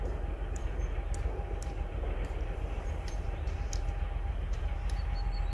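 ST44 (Soviet-built M62) diesel locomotive approaching in the distance, its two-stroke V12 diesel giving a steady low rumble with a thin, steady whine above it.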